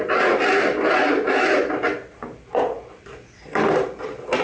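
Quick scraping strokes on a plastic helmet shell, about three a second, for the first two seconds, then a few sharp knocks and clicks.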